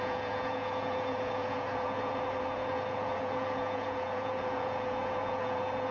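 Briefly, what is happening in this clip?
Electric nail drill running steadily with a constant whine, its metal burr grinding down a thick, dead toenail.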